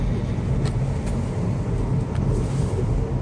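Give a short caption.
Running noise inside a passenger train travelling at speed.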